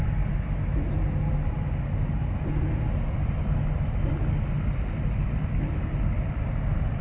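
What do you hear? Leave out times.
Steady low engine rumble from ships in the harbour, with wind buffeting the microphone.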